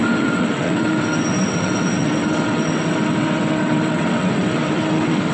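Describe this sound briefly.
Diesel engine of a tracked feller buncher running steadily, a constant drone with a few faint steady whines above it.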